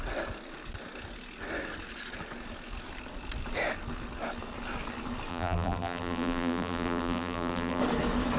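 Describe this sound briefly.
Mountain bike rolling down a dry dirt jeep track.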